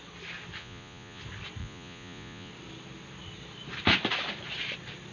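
A plastic soft-drink bottle handled over golf-cart battery cells while topping them up with water: a sharp knock about three and a half seconds in, followed by about a second of crackly noise.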